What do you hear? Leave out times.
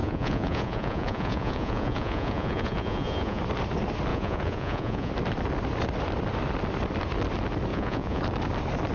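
Wind buffeting the microphone at the door of a moving passenger train, over the steady running noise of the train.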